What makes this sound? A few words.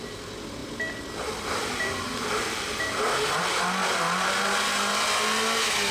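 race car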